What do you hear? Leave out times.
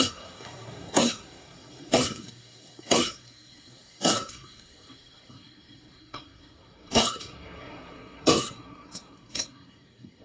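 Sledgehammer blows on glowing iron held on an anvil, hand-forging a trolley hitch rod bush.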